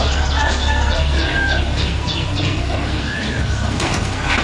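A bird calling: a rapid run of short, high, falling chirps for about two seconds, then a few whistled notes. Two light clicks near the end.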